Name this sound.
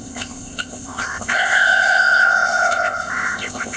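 rooster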